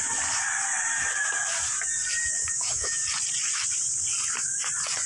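A rooster crows once, a drawn-out call of about two seconds, over a steady high hiss of insects. Then come sharp crackles of twigs and leaves as someone pushes through brush.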